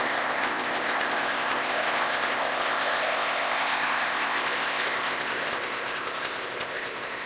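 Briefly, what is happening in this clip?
Lionel model train, a steam-type locomotive pulling box cars, running on the layout's metal track.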